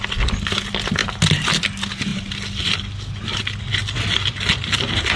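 Recycled stone hardcore rattling and crunching as it is shifted and spread, a run of irregular small clicks and crackles over a steady low hum.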